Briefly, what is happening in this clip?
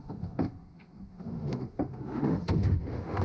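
Wooden oars rowing a small open boat: repeated strokes, with the oars splashing and pulling through the water and knocking in their rowlocks.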